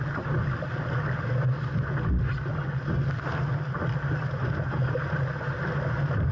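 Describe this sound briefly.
Steady rush of wind and water on a 470 sailing dinghy under way in a strong breeze, with wind buffeting the microphone.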